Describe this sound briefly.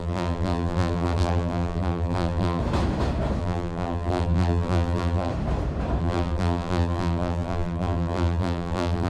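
R62 subway train pulling out of the station, its wheels clattering over the rail joints in a quick, even rhythm.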